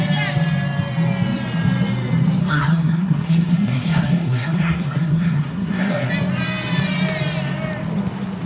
W Fort St, Detroit, MI, USA - street
Michigan, United States